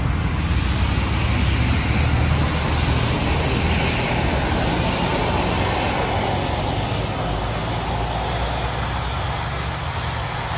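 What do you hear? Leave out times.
Road traffic passing on a wet road.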